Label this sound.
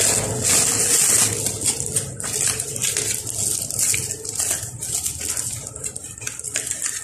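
plastic wrap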